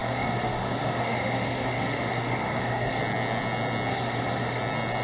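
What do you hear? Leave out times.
Tattoo machine buzzing steadily as the needle works ink into skin.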